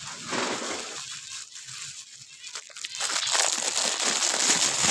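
Plastic bag of birdseed crinkling and rustling as it is handled, louder over the second half.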